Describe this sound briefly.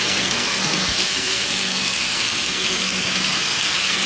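Kato N scale model train running on its track under a DC power pack.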